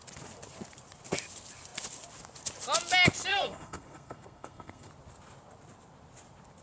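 A short, high, whinny-like call with a quavering pitch, under a second long, about two and a half seconds in. It is the loudest sound here. Before it come a few sharp crackles, like footsteps on dry brush.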